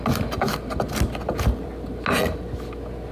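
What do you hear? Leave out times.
Chef's knife chopping fresh garlic cloves on a wooden cutting board.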